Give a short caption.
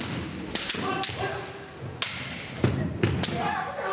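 Kendo exchange: bamboo shinai clacking against each other and on armour.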